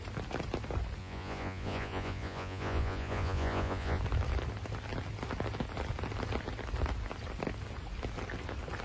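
Steady rain falling on wet asphalt and grass, with many sharp, close raindrop hits scattered through the hiss.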